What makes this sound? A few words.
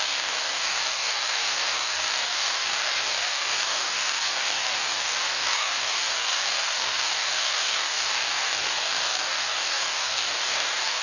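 falling water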